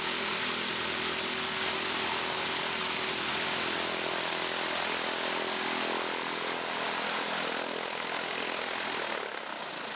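Piston engine and propeller of a light single-engine high-wing plane running close by as it taxis, a loud steady drone. About nine and a half seconds in it turns quieter and lower.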